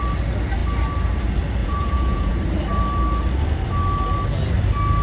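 A vehicle's backup alarm beeping steadily, about one half-second beep each second, over the low rumble of an engine.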